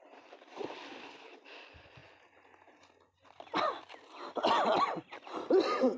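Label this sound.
cough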